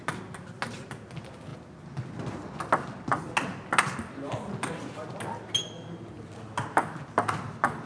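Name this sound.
table tennis ball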